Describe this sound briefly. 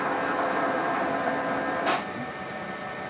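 Zebra ZXP Series 8 card printer running steadily with a whine of several tones as its rollers feed a moistened cleaning card through to scrub the side rollers.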